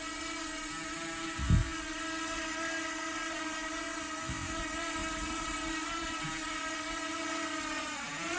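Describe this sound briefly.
DJI Mini 3 drone hovering close by, its propellers giving a steady whine.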